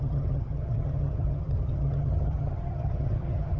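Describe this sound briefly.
Honda Click 125 scooter's single-cylinder engine running steadily with a slightly wavering hum while riding downhill, with heavy wind rush on the microphone.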